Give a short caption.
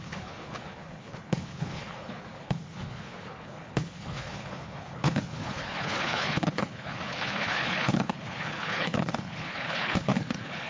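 Aerial firework shells bursting one after another.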